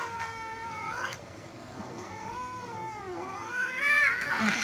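Domestic cat yowling in protest at being held for a claw trim: three long calls that rise and fall in pitch, the last one louder near the end.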